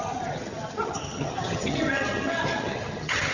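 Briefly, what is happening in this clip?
Wrestling shoes squeaking briefly on the mat during a freestyle bout.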